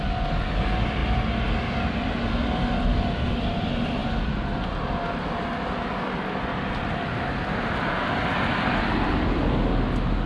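Road traffic beside the footpath: a steady wash of noise with low rumble, easing off in the middle and swelling again as a vehicle passes about eight and a half seconds in.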